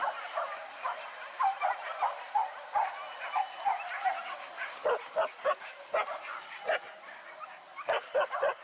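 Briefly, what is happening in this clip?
Hunting dogs barking and yelping, out to track wild boar.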